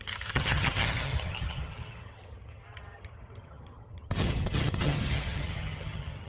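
Aerial fireworks shells bursting in two volleys, one about half a second in and one about four seconds in, each a deep boom followed by a rapid crackle that fades away.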